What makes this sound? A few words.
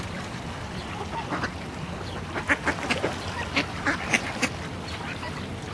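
waterfowl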